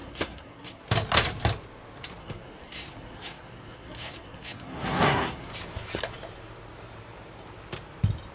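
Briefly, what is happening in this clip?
Small metallic clicks and knocks of a screwdriver driving motherboard screws into the standoffs of a steel PC case, with the case and parts being handled.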